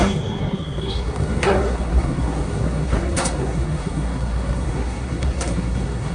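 Steady low rumble of laundromat machines running, with a few sharp clicks.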